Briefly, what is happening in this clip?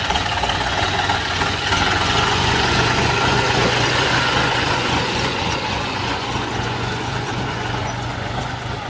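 Diesel engine of a JCB 3DX backhoe loader running under working load.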